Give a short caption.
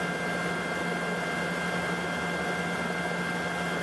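Eurocopter EC120 Colibri helicopter running on the ground, heard from inside the cabin.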